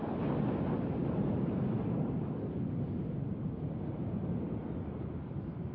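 Jet noise from a formation of BAE Hawk T1 jets flying past, a steady rush from their Adour turbofans that slowly fades away.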